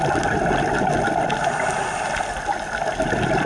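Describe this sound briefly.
Underwater sound of a scuba diver's regulator: bubbles gurgling out in surges that rise and fall with each breath, muffled through the camera housing.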